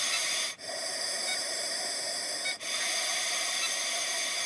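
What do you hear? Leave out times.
A short rising beep from an Intoxalock ignition interlock breathalyzer.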